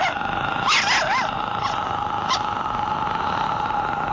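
A dog whining in wavering, rising-and-falling whimpers with a few sharp yelps in the first second and a half, over a steady high drone.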